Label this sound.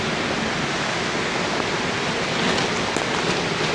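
hiss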